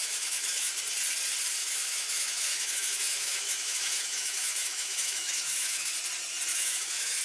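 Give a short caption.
Electric drill running steadily, spinning the Cummins diesel's oil pump through a welded-on shaft to pre-lube the engine before its first start, pushing oil up to the rocker arms.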